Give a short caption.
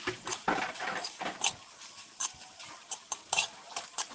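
Metal spatula clinking and scraping against a wok as fried rice is stirred, over a steady sizzle.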